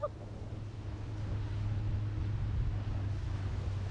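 A rider's short high-pitched squeal right at the start, then a steady rush of wind on the microphone and churning water spray as the banana boat is towed at speed, over a low steady hum.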